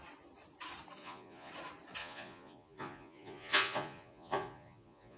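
A spoon stirring bean curry in a stainless steel pan, knocking and scraping against the metal in short strokes about once a second. The loudest knock comes a little past the middle.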